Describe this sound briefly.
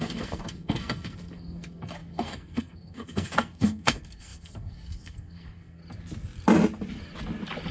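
Irregular knocks and clicks over a steady low hum on a boat.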